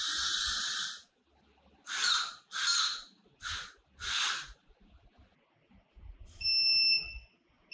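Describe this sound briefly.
The small geared DC motors (BO motors) of a homemade robot car whir in short bursts.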